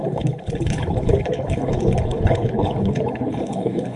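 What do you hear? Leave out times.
Underwater sound of a scuba diver breathing through a regulator.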